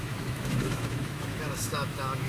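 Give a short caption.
Truck engine and road noise heard from inside the cab while driving, a steady low rumble.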